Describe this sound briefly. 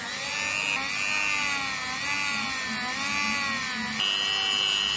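Handheld rotary tool with a small sanding drum running, sanding the curved edge of a piece of PVC sheet. Its motor whine dips and recovers in pitch again and again as the drum is pressed into the plastic.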